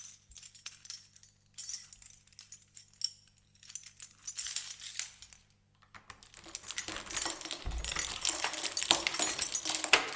Sound effects > Objects / House appliances
House Keys
Opening and closing a door of my apartment with my keys.
close, closing, door, door-close, door-open, foley, house-keys, key-jingling, key-rattle, keys, latch, lock, locking, metal-click, open, opening, shut, turning-key, unlock, unlocking